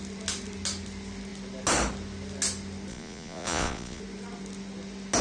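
Hand hammer striking a red-hot iron bar held in tongs on a steel anvil block: three heavy ringing blows about two seconds apart, with a few lighter taps before them. A steady low hum runs underneath.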